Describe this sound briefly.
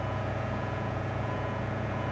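Nagano Kogyo NUZ090D articulating-boom aerial work platform running while its boom raises the platform: a steady engine and hydraulic drone with a warning beeper sounding in evenly repeated beeps.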